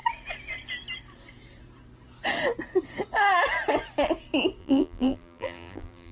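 A person laughing in repeated short bursts. The laughter stops for about a second and a half, then comes back louder and runs on in giggling fits.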